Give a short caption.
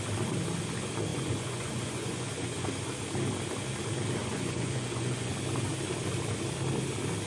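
Bathtub filling: water running steadily from the tap into the tub, a continuous low rush of water.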